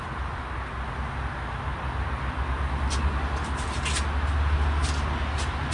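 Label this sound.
rumble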